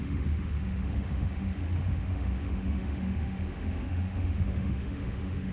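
Steady low rumble with a faint hum over it, unchanging, with no distinct events.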